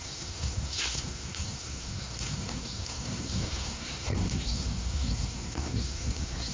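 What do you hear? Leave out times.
Wood fire crackling faintly under a flat cooking stone, with a few scattered sharp pops over a soft hiss and low rumble.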